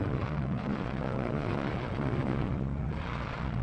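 Fireworks going off in a continuous rapid crackle of pops and bangs, with a steady low rumble underneath.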